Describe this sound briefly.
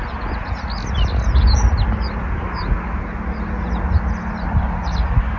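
Small birds chirping in many quick, short calls, over gusty wind rumbling on the microphone.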